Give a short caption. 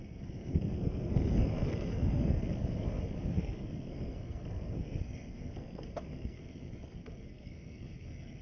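Wind buffeting a helmet-mounted GoPro's microphone as a mountain bike rides fast down a dirt trail.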